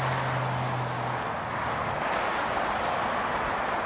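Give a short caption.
Road traffic on a multi-lane boulevard: a steady wash of passing cars.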